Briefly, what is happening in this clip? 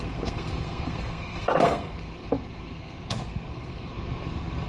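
Scattered metal clanks and wooden knocks from handling a motorcycle strapped down on a wooden trailer deck.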